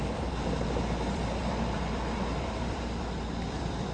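Electric commuter train running, heard from inside the driver's cab: a steady low rumble with an even running noise as it rolls along the station platforms.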